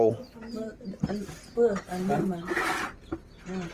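A man's voice stops about a moment in, followed by quieter talking in the background and a brief rustling noise near three seconds.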